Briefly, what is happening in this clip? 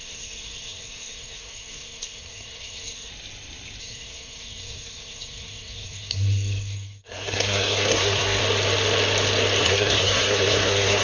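Shower water spraying onto plastic cosmetic tubes and a jar, a steady hiss broken by two cuts.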